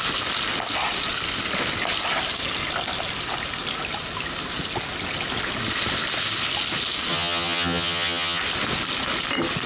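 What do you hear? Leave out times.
Steady sizzling hiss from a campfire and the cast-iron pot on its embers, broken by many short sharp clicks: crackles from the fire and a knife tapping on a wooden cutting board as red peppers are sliced.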